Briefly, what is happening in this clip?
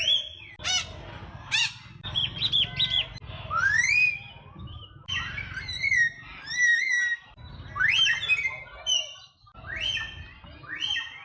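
Caged birds calling.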